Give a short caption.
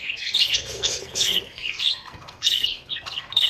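Budgerigars chirping and chattering: a fast run of short, high chirps.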